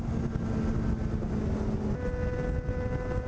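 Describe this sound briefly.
Yamaha XJ6 inline-four motorcycle engine heard from the rider's seat at cruising speed, its pitch rising, falling and stepping with throttle and gear changes. Heavy wind rumble on the microphone underneath.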